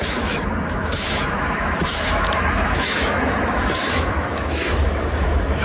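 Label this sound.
sand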